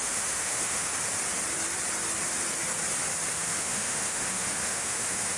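Small waterfall pouring from a cave mouth down a rock face: a steady, loud rush of falling water.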